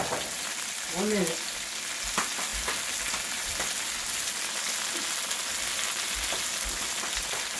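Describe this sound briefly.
Chicken pieces and crushed garlic sizzling in hot oil in a nonstick wok, a steady crackle with scattered pops.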